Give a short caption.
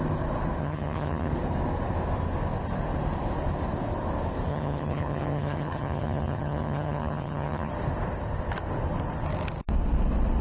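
Steady vehicle rumble with a low engine hum.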